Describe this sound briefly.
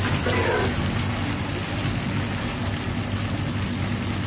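Boiled spaghetti sizzling in hot garlic oil in a stainless steel frying pan.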